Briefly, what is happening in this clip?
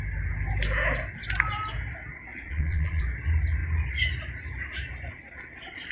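A group of stray cats and kittens at a feeding.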